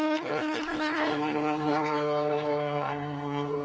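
Fire truck air horn blowing one long, loud, steady blast. Its pitch sags a little near the end, and it cuts off abruptly at the end.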